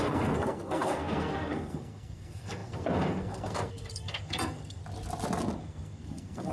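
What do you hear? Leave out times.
Rattling and scraping with several sharp clanks from a trailer's tie-down hardware being unfastened at the front of a wooden flatbed deck.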